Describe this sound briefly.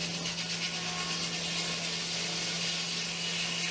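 Circular sawmill blade, powered by a Keck-Gonnerman steam traction engine, cutting lengthwise through a log: a loud, continuous rasping cut over a steady hum from the spinning blade and drive.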